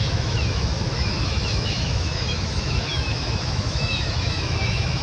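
Outdoor ambience: a steady low rumble of wind on the microphone, with many short, faint high chirps scattered throughout.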